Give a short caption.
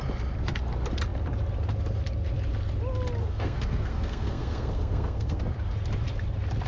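Steady low rumble of the sportfishing boat's engine, with scattered sharp clicks throughout.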